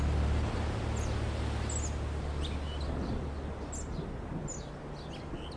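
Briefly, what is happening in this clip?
Birds chirping in short, high calls scattered over a steady hiss.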